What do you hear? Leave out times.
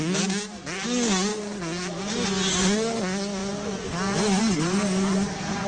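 Several 125cc two-stroke motocross bikes revving hard, engine pitch repeatedly rising and dropping as they are held at full throttle through the jumps.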